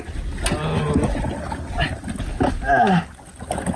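A man's wordless vocal sounds: a short low hum about a second in, then a groan falling in pitch about three seconds in as he lifts a heavy basin. A couple of sharp knocks in between.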